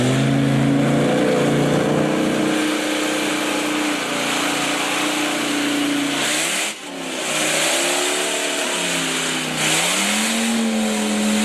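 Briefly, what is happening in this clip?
Dodge Viper V10 engine in a lifted Dodge Ram mud truck running at high revs under load in deep mud.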